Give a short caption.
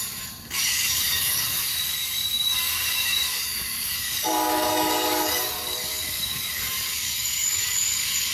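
Amtrak Northeast Regional train rolling past close by: steady wheel-on-rail noise with high-pitched wheel squeal from the Amfleet coaches.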